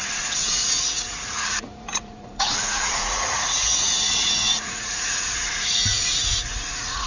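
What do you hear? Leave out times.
Angle grinder with a cutoff wheel cutting steel square tubing: a steady motor whine under several bursts of hissing abrasive cutting as the wheel bites into the metal.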